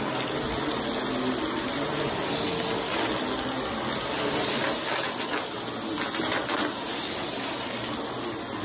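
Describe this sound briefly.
Upright vacuum cleaner running steadily on carpet, its rushing noise swelling and easing as it is pushed back and forth.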